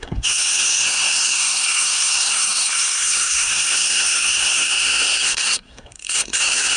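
Baitcasting reel cranked fast close by, its gears giving a continuous high-pitched whir as line is reeled in. It stops briefly about five and a half seconds in, then starts again.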